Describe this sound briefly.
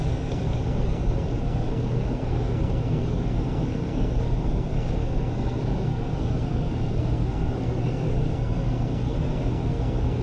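Steady low mechanical hum.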